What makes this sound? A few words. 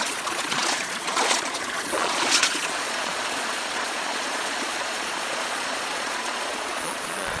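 stream wading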